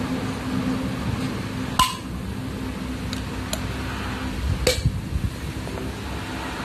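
Alloy bicycle wheel hubs clinking against each other as they are handled: two sharp metallic knocks about three seconds apart, the first ringing briefly, with a few small ticks between them. A steady low hum runs underneath.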